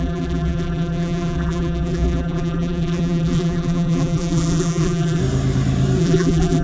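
Diesel locomotive engine throbbing steadily as an approaching train draws nearer, growing gradually louder, with a higher rising tone joining about halfway through.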